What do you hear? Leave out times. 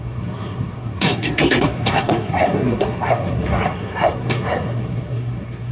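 A dog barking in a quick run of barks.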